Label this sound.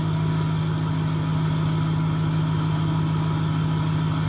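truck exhaust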